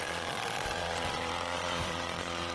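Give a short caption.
Garden tractor engine running hard under load while it drags a pulling sled across a dirt track.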